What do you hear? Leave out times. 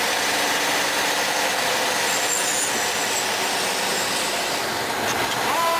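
Fire engine's engine and road noise heard from inside the cab while driving.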